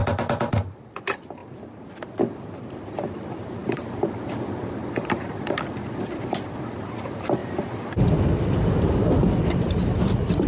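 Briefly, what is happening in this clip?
Steel pry bar tapped with a hammer into the seam of a Saab 9-3 2.8 alternator's case to split its halves apart.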